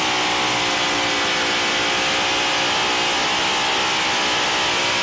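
Twin supercharged engines of a modified pulling tractor running at steady revs, heard close up from on board, one even engine note that holds without rising or falling.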